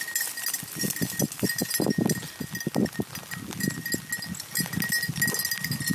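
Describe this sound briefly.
Footsteps crunching and brushing through tall dry grass and weeds while walking, an irregular run of thuds and crackles. A faint steady high tone sounds underneath.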